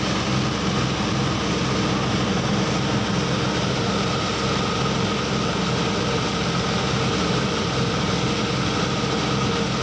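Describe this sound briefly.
Portable rice thresher (mesin perontok padi) running steadily, its small engine driving the threshing drum as bundles of harvested rice stalks are fed in.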